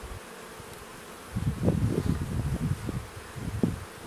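Honeybees buzzing around an open hive with a brood frame lifted out, quieter at first and then louder and uneven from about one and a half seconds in.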